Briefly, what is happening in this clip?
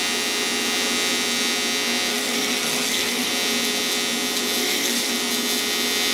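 AC TIG welding arc on aluminum, run from an AHP AlphaTIG 200X, buzzing steadily.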